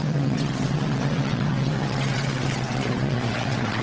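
Supermarine Spitfire's V12 piston engine droning steadily as the fighter flies past low, its pitch falling slowly as it goes by.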